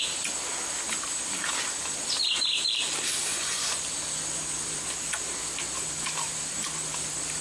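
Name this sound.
bird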